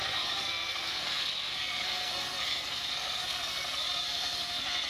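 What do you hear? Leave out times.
Stationary diesel engine running steadily with an even chugging pulse, driving a homemade circular saw bench that rips planks lengthwise.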